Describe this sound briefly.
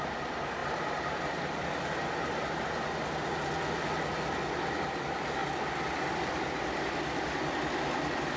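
Diesel-hauled train passing slowly at close range, led by an MLW MX627 locomotive.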